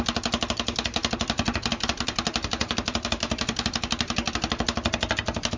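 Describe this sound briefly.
Metal spatulas chopping rapidly on a steel cold plate as a rolled-ice-cream base is mixed.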